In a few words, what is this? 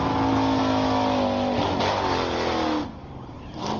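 truck engine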